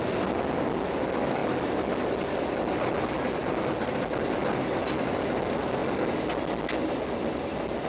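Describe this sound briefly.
Steady running noise of the Argo Parahyangan passenger train, heard from inside a carriage: wheels rolling on the rails at speed. A few sharp clicks stand out.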